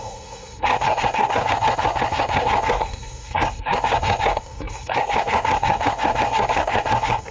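S&T AK105 airsoft electric gun firing three full-auto bursts at about ten shots a second, with a steady gearbox whir under the shots: a long burst about half a second in, a short one, then another long one.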